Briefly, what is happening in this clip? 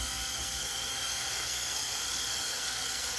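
DeWalt cordless drill/driver with a Phillips bit driving a screw through a plastic electrical box into the wall.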